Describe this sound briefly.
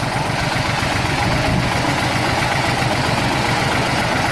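Farm tractor's diesel engine running steadily at low revs, its firing pulses even and unbroken.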